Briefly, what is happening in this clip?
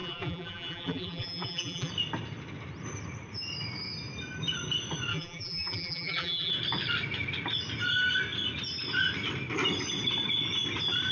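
Freight train of covered goods wagons rolling past, its steel wheels rumbling and clicking over the rail joints with many short squeals at several pitches.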